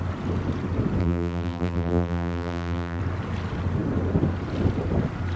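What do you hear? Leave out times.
Wind buffeting the microphone in uneven gusts, a low rumble.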